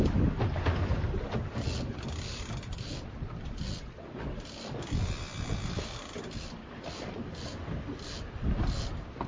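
Fishing reel ratcheting in irregular bursts, two of them running for about a second, over the rumble of wind and sea.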